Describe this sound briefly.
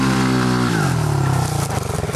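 Small dirt bike engine revving up and down over and over.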